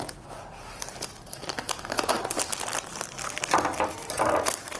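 Thin plastic shrink-wrap crinkling and crackling as it is peeled off a small cardboard product box by hand, getting denser and louder about two seconds in.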